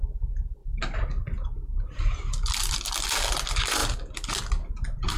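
Foil wrapper of a Panini Select basketball card pack being torn open and crinkled by hand: a scratchy rustle of tearing foil starting about two seconds in, then a few short crackles of the wrapper near the end.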